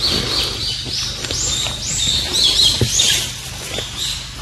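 A songbird singing a run of short, high, arching notes, about three a second, which stop near the end. One sharp knock comes a little after two and a half seconds in.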